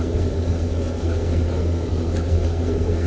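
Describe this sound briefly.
A steady low hum, with a few faint cuts and scrapes of a rough-out carving knife on a small block of wood.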